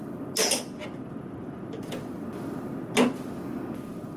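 Plastic cover plates on a printer's side panel snapping free as they are pried off with a flathead screwdriver: a sharp click about half a second in, a faint tick about two seconds in, and another click just after three seconds.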